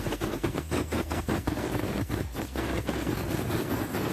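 Compressed air blasting from an air blow gun on a workshop air hose, a loud hiss pulsing rapidly and unevenly as it blows sanding dust off a dented bus body panel.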